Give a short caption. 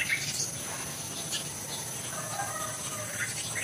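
Wild birds chirping and calling, many short scattered notes over a steady low hum.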